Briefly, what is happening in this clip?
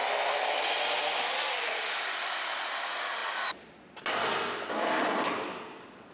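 Abrasive chop saw grinding through a steel channel section.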